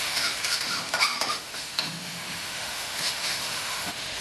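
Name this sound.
frying food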